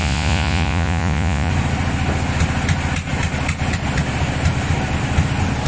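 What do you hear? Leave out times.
Sawmill engine running steadily at an even speed between cuts.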